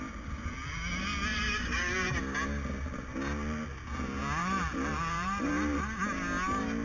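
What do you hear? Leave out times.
Motocross dirt bike engine revving hard and backing off over and over, its pitch repeatedly climbing through the gears and dropping for the corners, heard from the bike itself, with scattered knocks.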